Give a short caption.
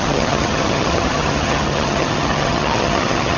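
Ocean surf breaking and washing up the shore in a steady roar, with wind buffeting the microphone.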